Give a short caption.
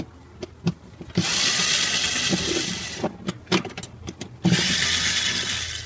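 Cordless drill-driver backing out the screws that hold a refrigerator evaporator.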